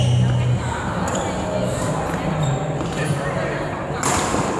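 Badminton rackets striking a shuttlecock in a rally, with a sharp hit at the start and the loudest smack about four seconds in, followed by hall echo.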